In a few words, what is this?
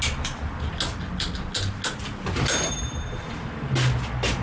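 hand tools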